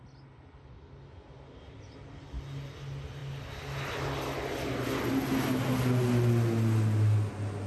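Beechcraft 1900D's twin Pratt & Whitney PT6A turboprops at takeoff power as the plane lifts off and climbs out overhead: a propeller drone that grows steadily louder, its pitch falling as the aircraft passes, then easing off near the end.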